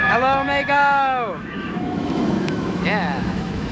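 A person's voice: one long held call lasting about a second that falls in pitch at the end, then a short rising-and-falling call about three seconds in, over steady wind noise on the microphone.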